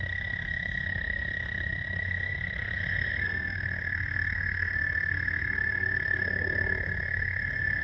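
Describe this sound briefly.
Chorus of frogs trilling.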